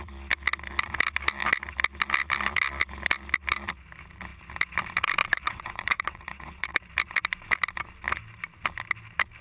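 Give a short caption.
SUV driving over desert sand, heard from a camera mounted on the outside of the vehicle: wind buffets the microphone with irregular crackling over a low, steady engine and tyre rumble.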